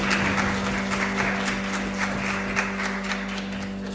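Small audience applauding, the clapping thinning out and dying away toward the end, over a steady low hum.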